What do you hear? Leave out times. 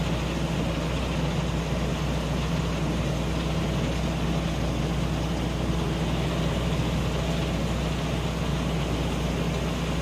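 T. Charoen Karn Chang rice combine harvester running steadily under load as it cuts ripe rice, its engine and threshing machinery giving a constant loud hum.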